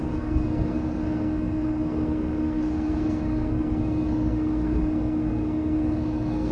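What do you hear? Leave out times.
Distant SEPTA electric multiple-unit commuter trains humming, a steady electric hum with several held tones over a low rumble.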